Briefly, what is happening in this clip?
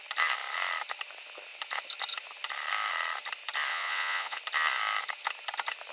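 Sewing machine stitching a pocket onto a cotton lining in short spurts with brief pauses, stopping and starting as the stitching line turns up and down along the pocket dividers.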